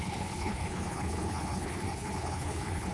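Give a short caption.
Fahr M44 combine harvester's engine idling steadily.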